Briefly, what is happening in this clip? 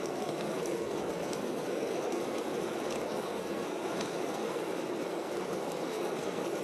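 Rain falling steadily on a corrugated tin roof: a dense, even patter of countless drops.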